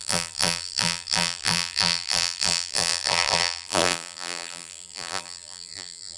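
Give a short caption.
Wood being chopped with a blade, stroke after stroke.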